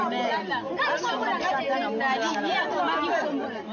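Several people talking over one another in overlapping, unintelligible chatter.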